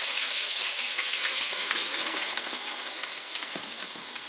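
Chunks of raw pork pluck (lung, heart, windpipe, spleen) sizzling and crackling in hot lard and olive oil as they start to brown over a high flame. The sizzle is loud at first and gradually dies down.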